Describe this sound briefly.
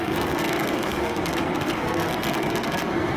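Steady cabin noise of an airliner on final approach with flaps extended: an even rush of engine and airflow noise with a constant low hum.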